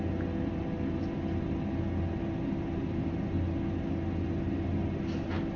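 Steady low hum with a faint hiss, a room and recording background with no voices; a faint tick near the end.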